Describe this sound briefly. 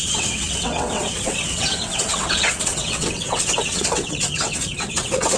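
A flock of chickens, hens with their chicks, clucking and calling in short, irregular calls over a steady high-pitched hiss.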